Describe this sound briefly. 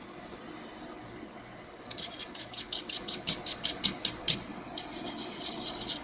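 Small stiff-bristled brush scrubbing a laptop motherboard where the charging jack has been removed.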